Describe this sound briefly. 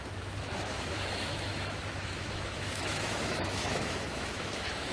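Small waves washing onto a pebble-and-ice shoreline, with steady wind rumbling on the microphone.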